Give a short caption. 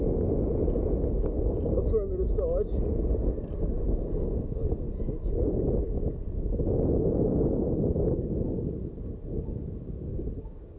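Steady rushing wind buffeting the microphone of a camera on a moving e-bike, a dense low rumble that holds throughout.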